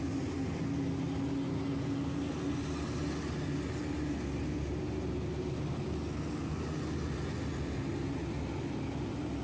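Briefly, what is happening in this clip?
Engines of eight-wheeled armoured personnel carriers driving past in a column: a loud, steady low drone that does not let up.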